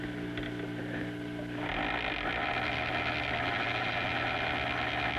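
Film projector with a steady electrical hum; about one and a half seconds in, its mechanism starts running with a fast, even clatter over the hum.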